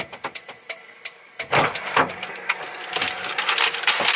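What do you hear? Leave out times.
Knocks and thumps of things being handled inside a vehicle cabin, over a faint steady hum.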